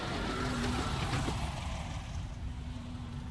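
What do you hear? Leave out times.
John Deere tractor pulling a New Holland square baler past at work: a steady engine note with knocking from the baler.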